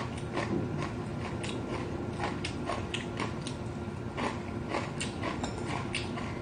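Soft eating sounds of a person chewing ramen noodles: irregular small mouth smacks and light clicks, scattered throughout.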